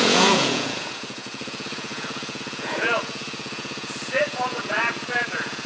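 Single-cylinder enduro dirt bike climbing a wet, rutted gully. Its revs rise and fall in the first second, then it settles into a steady, low-rev chug.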